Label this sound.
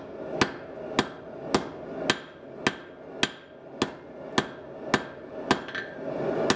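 hammer on anvil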